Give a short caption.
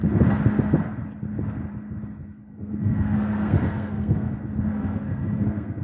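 A rumbling background noise that swells and fades in several waves, over a steady low hum.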